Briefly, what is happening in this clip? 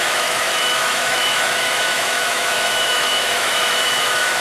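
Hair dryer running steadily: a constant rush of blown air with a high, unchanging motor whine.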